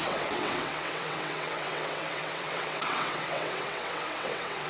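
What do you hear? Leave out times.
Gloved strikes landing during MMA sparring.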